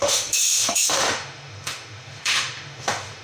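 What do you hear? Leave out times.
Metal frying pan of popcorn clattering on a gas stove.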